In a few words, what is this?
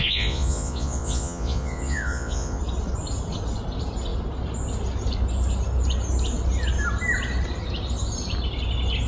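bird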